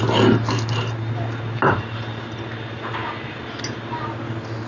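A flat metal scraper working ground lentil paste on a stone grinding slab, with one sharp clink of metal on stone about two seconds in and a fainter one near four seconds. A steady low hum lies underneath.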